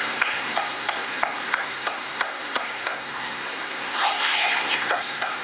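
Food deep-frying in hot oil, sizzling steadily, while a metal utensil stirs and taps against the frying pot about three times a second, with a few sharper clanks near the end.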